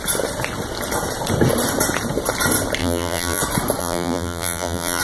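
Pug chewing a treat, its mouth making an irregular run of small clicking and smacking sounds.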